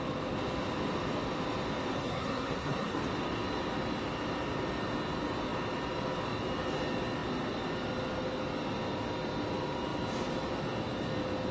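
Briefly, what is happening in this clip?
SPC flooring extrusion line machinery running.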